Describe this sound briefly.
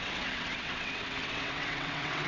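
Car engine running with a steady hum while driving.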